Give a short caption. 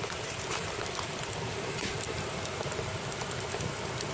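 Split-wood fire crackling in a brick firebox.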